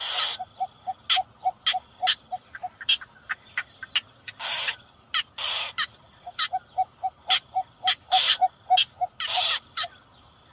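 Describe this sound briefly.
Calls of small bitterns, the cinnamon bittern (cò lửa) among them, played as a lure for night bird netting. Many short, sharp calls are scattered throughout, with three runs of fast repeated low notes.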